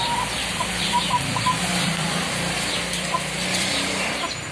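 Backyard hens clucking softly, short calls coming in a cluster over the first two seconds and then a few more, over a low steady background drone.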